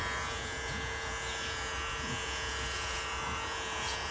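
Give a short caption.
Electric hair clippers running with a faint, steady buzz while cutting short hair on the side and back of the head.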